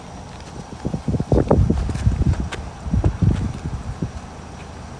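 Rapid, irregular thuds and scuffs of feet moving on pavement as two people box, bunched in a burst from about a second in to about four seconds in.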